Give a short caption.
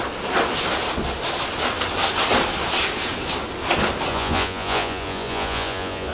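Crinkly rustling of camping gear being handled, with many short scuffs and small knocks.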